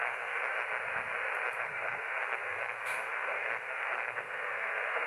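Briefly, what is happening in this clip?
HF amateur radio transceiver receiving on 7.085 MHz lower sideband with no station transmitting: a steady hiss of band noise, narrowed to a thin, telephone-like range by the receiver's filter, with a few faint clicks.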